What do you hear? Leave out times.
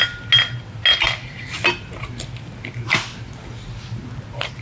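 Metal clicks and clinks as the barrel is slid into an FX Maverick air rifle's action and seated.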